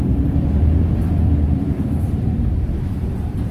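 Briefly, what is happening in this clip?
City bus running, heard from inside the passenger cabin: a steady low engine and road rumble.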